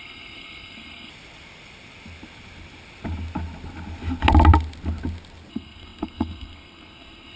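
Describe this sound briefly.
Small sea waves washing up the sand and splashing close to the microphone.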